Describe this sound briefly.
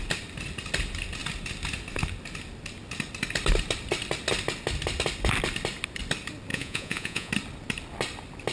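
Paintball markers firing.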